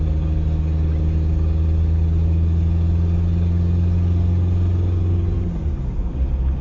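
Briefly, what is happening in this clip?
Freshly rebuilt Mitsubishi 4D55T turbodiesel four-cylinder in a Dodge Raider, heard from inside the cabin while driving.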